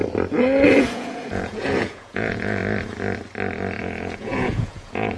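Hippopotamus calling: a rapid run of pulsed grunting calls, then a short call that rises and falls in pitch about half a second in, followed by longer, deeper grunting calls.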